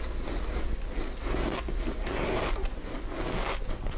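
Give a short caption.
Shaved ice crunching as it is eaten by hand: a quick, irregular run of sharp crunches and crackles.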